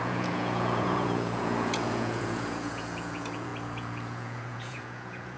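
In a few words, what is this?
vehicle engine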